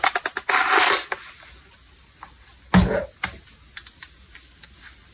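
Plastic body of a Bug-A-Salt salt gun handled in gloved hands: a quick run of clicks, taps and rustles for about two seconds, then a single dull knock a little past the middle, followed by a few faint ticks.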